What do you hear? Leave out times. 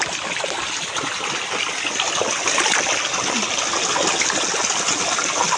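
Water flowing steadily through a shallow farm ditch, a constant rush and trickle with a few faint ticks.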